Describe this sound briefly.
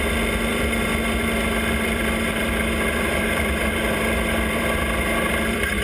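Motorcycle-and-sidecar outfit's engine running steadily at road speed, with a constant low rush of wind and road noise.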